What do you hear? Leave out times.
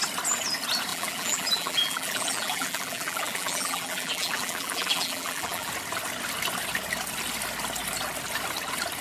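A waterfall runs steadily.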